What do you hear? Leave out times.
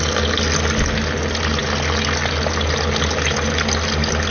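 Water pouring in a steady stream from the oil pan drain of a 606 cubic inch big-block Chevy into a plastic bucket, splashing onto the water already in it. Water in the crankcase is the sign that the failure broke into the water jackets.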